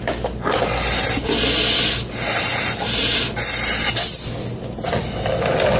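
A person blowing up a balloon through a drinking straw by mouth: a few long puffs of breath, with breaths taken between them. Near the end the balloon is released and air rushes out through the straw as the balloon car rolls away.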